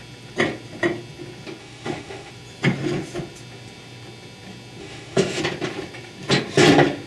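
Scattered light clicks and knocks of steel transmission parts as a Chrysler 46RE overdrive direct clutch housing is slid onto the ring gear and output shaft assembly and handled. A louder knock near the end comes as the assembly is set down on the wooden bench.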